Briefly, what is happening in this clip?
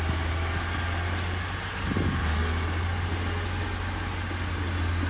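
Diesel engine of heavy earthmoving machinery running steadily under work.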